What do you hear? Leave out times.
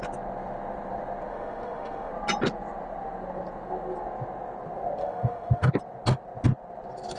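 Kitchen knife knocking against a wooden cutting board while trimming raw chicken legs.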